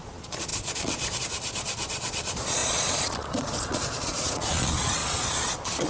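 A brush scrubbing degreaser into a motorcycle's swinging arm in rapid back-and-forth strokes. Twice it is broken by the short hiss of a trigger spray bottle.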